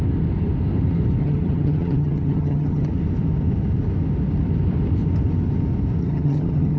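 Steady low rumble inside the cabin of an Airbus A319-132 on descent, heard from a window seat beside the wing: the drone of its IAE V2500 engines and the rush of air past the fuselage, with a faint thin whine held under it.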